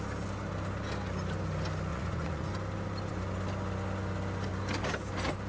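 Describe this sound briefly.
Ford 555 backhoe running under load while its bucket digs roots out around a pine tree. The steady engine note steps up and down with the hydraulic work, with scattered knocks and clanks from the bucket and boom.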